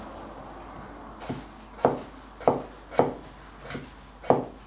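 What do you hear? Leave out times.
Kitchen knife chopping red bell pepper on a wooden cutting board.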